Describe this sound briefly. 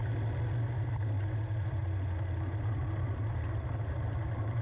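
Onboard sound of a 360 winged sprint car's V8 engine.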